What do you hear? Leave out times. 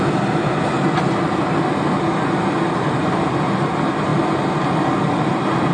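Steady drone of a four-engined Boeing 747's jet engines and rushing airflow, heard inside the passenger cabin during the descent on approach to landing.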